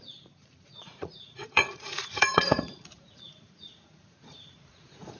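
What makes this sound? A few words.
metal parts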